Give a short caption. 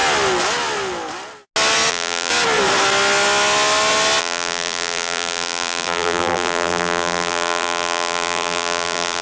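Race car engine accelerating hard through the gears, heard on board: the pitch climbs steadily and drops sharply at each upshift.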